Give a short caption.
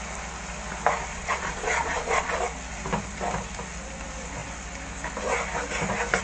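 Vegetables sizzling in sauce in a non-stick frying pan.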